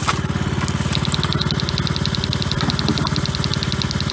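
Small petrol engine running steadily. From about a second in, a fast, even ticking runs alongside it.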